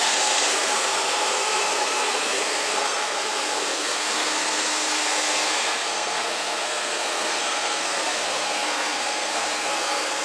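Handheld hair dryer running steadily while blow-drying hair: an even rushing blow of air with a faint steady whine in it, dipping slightly in level about five and a half seconds in.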